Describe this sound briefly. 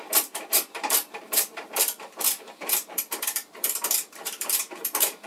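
Reset key being worked in the lock of a Notifier NBG-10 fire alarm pull station: continuous rapid metal clicking and rattling, broken by a few short high-pitched ringing tones.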